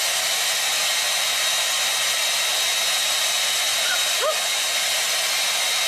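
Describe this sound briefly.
Handheld hair dryer running steadily, an even rushing blow with a faint high whine.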